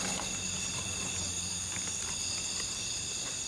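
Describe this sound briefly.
Steady chorus of night insects: several high, even buzzing tones held throughout.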